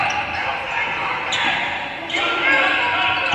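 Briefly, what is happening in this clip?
Game sounds in a large gym: a basketball being dribbled on a hardwood floor among indistinct calls from players and spectators.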